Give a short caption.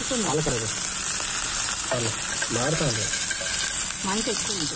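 Masala-coated chicken quarters frying in oil on a flat metal pan: a steady sizzle.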